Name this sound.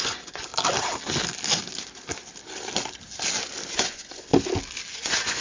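shrink wrap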